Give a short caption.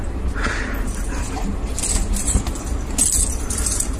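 A cat's metal collar chain and tag jingling in irregular clinks as the cat rolls and shifts about.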